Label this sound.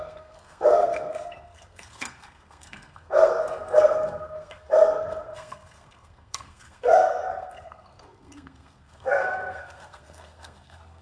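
dog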